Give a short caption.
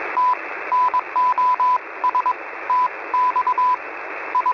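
Morse code (CW) from the Russian military station known as The Squeaky Wheel, received on shortwave at 5361 kHz. A single steady-pitched beep is keyed on and off in dots and dashes over constant receiver static, spelling out coded message words and numbers with a few short pauses between groups.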